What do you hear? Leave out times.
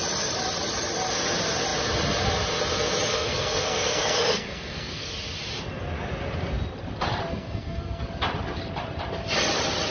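Air hissing from the Astro Tower ride's pneumatics as the gondola comes down the tower. The hisses start and stop sharply: a short one.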